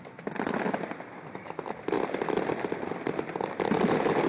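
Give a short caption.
Fireworks display.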